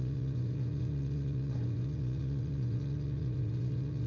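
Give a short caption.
A steady low electrical hum, even and unchanging throughout.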